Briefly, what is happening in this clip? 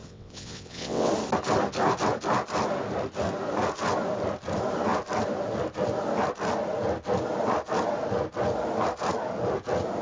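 A string of crystal beads rubbed back and forth over the paper backing of a hanging scroll to burnish it, a loud, even, rhythmic scraping.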